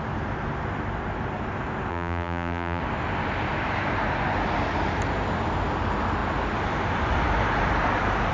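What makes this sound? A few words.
jet aircraft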